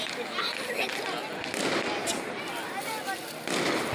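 Fireworks going off over a crowd's chatter: a couple of sharp cracks around two seconds in, then a louder, longer burst near the end.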